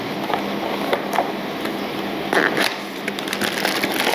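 Cardboard packaging being handled on a wooden desk: a knock as a small device is set down at the start, then scattered clicks, taps and scrapes of a cardboard insert being lifted out of the box, loudest about two and a half to three seconds in.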